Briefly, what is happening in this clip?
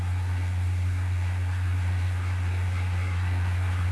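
Steady low-pitched hum with a faint hiss, unchanging throughout: background noise of the recording setup while nobody speaks.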